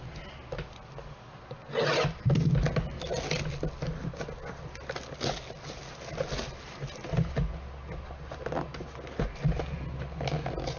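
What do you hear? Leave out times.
Plastic wrap being torn off a cardboard trading-card box, with crinkling and tearing of the wrap, cardboard rubbing and scraping, and scattered clicks as the box is handled and its flap opened.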